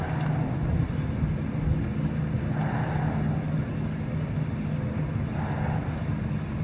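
A motor runs steadily with a low hum. Soft hissing swells rise and fade about every three seconds over it.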